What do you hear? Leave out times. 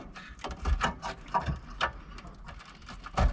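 Scattered clicks, knocks and rattles of hands unplugging connectors and lifting out the hybrid-system ECUs from a Honda Insight's IMA battery compartment.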